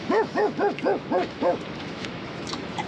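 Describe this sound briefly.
A dog barking in quick runs: about six rapid barks, a pause.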